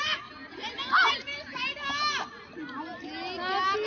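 Girls shouting and cheering during a kho-kho match: several high-pitched voices calling out and overlapping, with the loudest shout about a second in.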